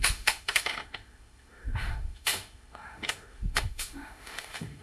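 Irregular sharp clicks and taps, with a few low thumps near the start, about two seconds in and near four seconds.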